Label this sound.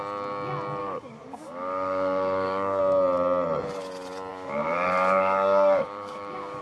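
lion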